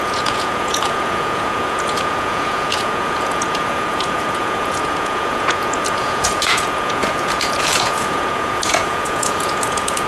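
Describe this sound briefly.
Scattered sharp clicks and crunches of chewing, about a dozen spread unevenly, over a steady faint high whine.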